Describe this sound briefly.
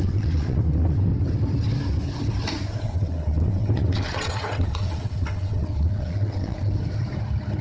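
Car driving on a rain-soaked road in a typhoon, heard from inside the cabin: a steady low rumble of engine and tyres on the wet surface, with rain and the windscreen wipers on the glass and a few sharper knocks.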